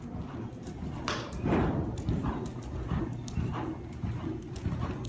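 Horse's hoofbeats at a canter on the sand footing of an indoor arena: repeated dull thuds with small clicks among them.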